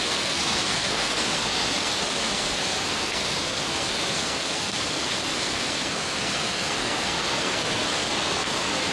Padlocked Gate on Stormy Night
This is the sound of large wooden gates padlocked together with a chain, shifting about in the strong wind.
Dragged, Padlock, Weather, Wooden-gate